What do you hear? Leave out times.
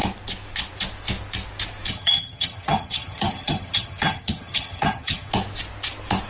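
Stone pestle pounding garlic cloves, bird's-eye chillies and coriander roots in a heavy stone mortar (krok).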